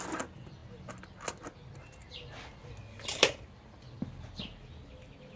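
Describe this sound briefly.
Scattered faint clicks and handling noises from a retractable steel tape measure and the potted plant.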